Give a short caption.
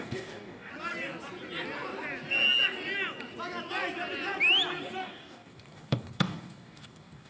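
Footballers calling and shouting to each other during a passing drill, several voices overlapping.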